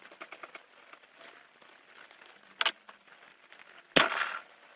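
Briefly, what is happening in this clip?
Toothbrush bristles scrubbing needle-nose pliers in a tub of liquid.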